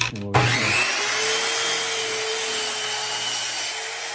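A few clicks, then a Ryobi sliding compound miter saw's motor starts with a rising whine and runs steadily while the blade crosscuts a one-by board of reclaimed lumber; the sound stops near the end.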